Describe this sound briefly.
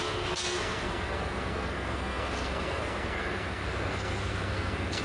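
New Holland CX combine harvester with an 8-row Geringhoff corn header harvesting dry maize, the engine and threshing drone steady under load.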